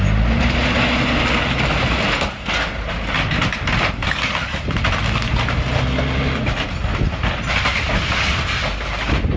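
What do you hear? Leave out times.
Case backhoe loader's diesel engine working hard, its pitch rising and falling as the front bucket pushes into an old shed wall, with the crack and splinter of breaking boards and crumpling sheet-metal siding throughout.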